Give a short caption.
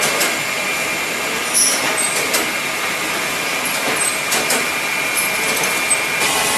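Industrial machinery running: a thread rolling machine turning its two grooved dies on a steel bar, a steady hum with a few constant high tones and occasional clicks.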